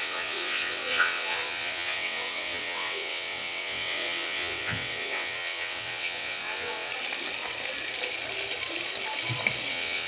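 Flour-dredged tilapia fillets frying in a pot of hot oil: a steady sizzle with fine crackling.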